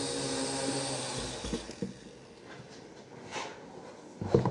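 WLtoys V212 micro quadcopter's motors and propellers whining and buzzing steadily, then cutting out with a low thump about two seconds in as it sets down on the floor. A few short knocks follow near the end.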